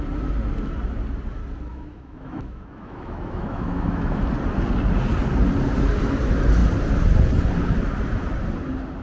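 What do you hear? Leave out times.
City road traffic.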